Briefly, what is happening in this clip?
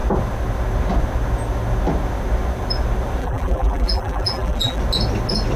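Hands working a wet fiberglass-and-epoxy layup under plastic sheet: a few short knocks.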